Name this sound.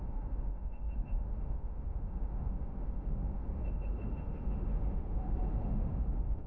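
car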